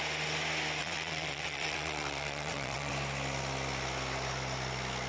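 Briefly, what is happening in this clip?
Diesel engine of a Mahindra 475 tractor pulling a fully loaded trailer.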